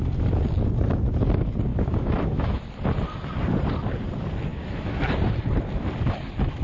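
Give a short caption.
Wind buffeting the action camera's microphone while skating downhill at speed, over the rumble and grit of three-wheel inline skate wheels rolling on rough asphalt.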